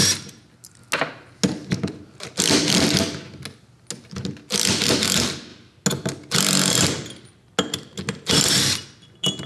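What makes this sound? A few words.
impact driver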